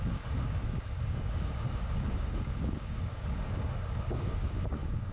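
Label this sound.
dragline engine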